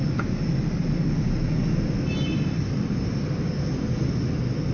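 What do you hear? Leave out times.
Cat purring close up, a steady low rumble, while it grooms a kitten.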